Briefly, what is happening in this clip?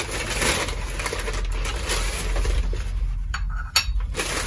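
Packing paper rustling and crinkling as porcelain cups and saucers are unwrapped.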